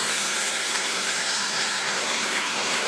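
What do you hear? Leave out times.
Radio-controlled model jet hovering nose-up on its engine thrust, giving a loud, steady jet rush that holds without a break.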